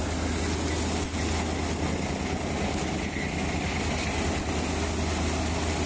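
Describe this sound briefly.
Tractor-driven wheat thresher running steadily.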